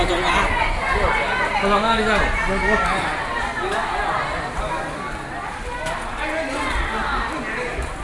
No., Shífēn St, New Taipei City - Soundwalk